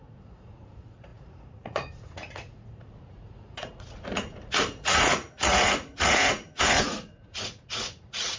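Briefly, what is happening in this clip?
Cordless power driver run in short bursts: about eight quick spins in a row.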